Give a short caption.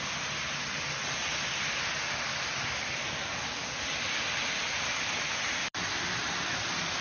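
Blue Hen Falls, a small woodland waterfall: a steady rush of falling water that grows gradually louder.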